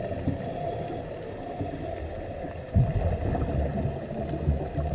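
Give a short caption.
Underwater sound picked up by a camera in its housing: a steady low muffled rumble.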